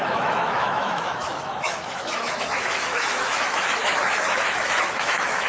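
Theatre audience applauding and laughing after a punchline, a dense, steady wave of clapping.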